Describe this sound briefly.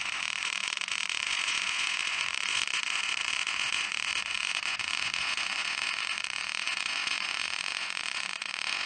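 Wire-feed welder arc running steadily with a dense hiss as a bead is laid along a steel snowmobile ski to build up a new wear rod.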